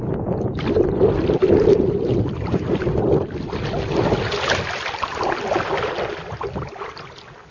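Water rushing and splashing around a kayak on the river, with wind on the microphone. It fades near the end.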